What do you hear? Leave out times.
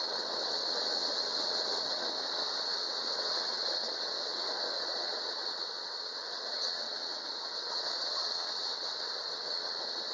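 Freight train of open-top cars rolling past at close range: a steady rumble and rattle of wheels on rail, with a continuous high-pitched squeal over it.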